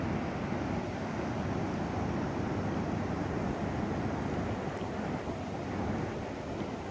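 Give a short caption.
River in flood, fast-moving muddy floodwater rushing through the trees as a steady, even rush of water.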